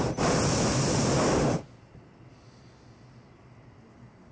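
Hot-air balloon's propane burner firing with a loud, steady roar, broken by a brief dip near the start. It shuts off abruptly a little under two seconds in, leaving a much quieter hiss.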